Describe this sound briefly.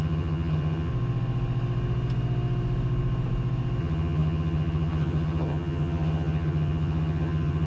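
Skid steer engine running steadily, heard from inside the cab as the machine carries a full bucket of dirt, with a strong, even low hum.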